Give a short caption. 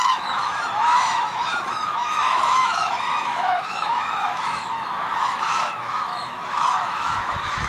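Flock of hooded cranes calling, a continuous chorus of many overlapping bugling, honking calls.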